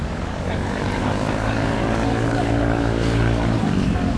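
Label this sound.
engine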